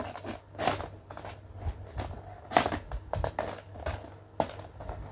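Scissors snipping through a plastic toy-packaging bag while the stiff bag crinkles as it is handled, in irregular crackles and snips; the loudest crinkles come about a half and two and a half seconds in.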